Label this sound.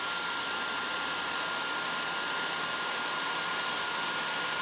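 heat gun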